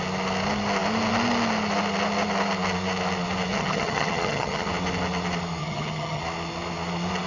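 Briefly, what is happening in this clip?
ST360-frame quadcopter's electric motors and propellers buzzing steadily in flight, heard close up from its onboard camera, with a thin high whine alongside.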